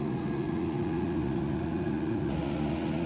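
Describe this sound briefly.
Heavy diesel truck engine running steadily, its pitch shifting slightly a few times.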